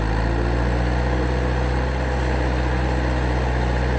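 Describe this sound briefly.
A vehicle engine.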